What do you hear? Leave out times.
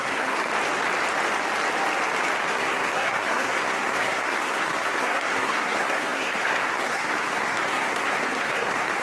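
A large audience clapping in steady, sustained applause.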